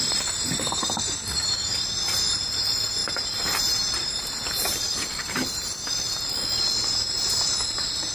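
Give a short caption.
Steady high-pitched chorus of forest insects, with a few faint clicks and knocks scattered through it.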